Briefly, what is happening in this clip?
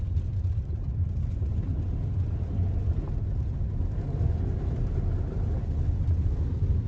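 Car driving on wet streets, heard from inside the cabin: a steady low rumble of the engine and tyres.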